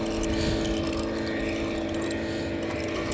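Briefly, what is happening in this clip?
Steady drone of a motorboat engine running on the water, with a spinning reel being cranked as a fish is reeled in.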